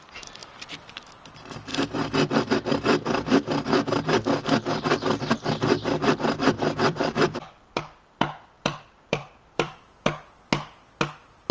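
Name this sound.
hand saw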